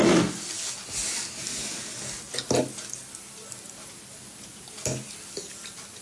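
Eating at the table: a short loud noisy burst about a second long at the start, then a few light clicks of a fork against a ceramic bowl, spread a couple of seconds apart.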